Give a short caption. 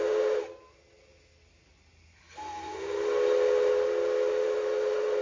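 Steam whistle of a JNR Class C11 tank locomotive sounding two blasts, a chord of a few steady tones over a hiss of steam.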